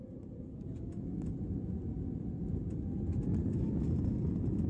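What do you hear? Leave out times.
Airbus A320-family airliner's jet engines spooling up to takeoff thrust, heard from inside the cabin.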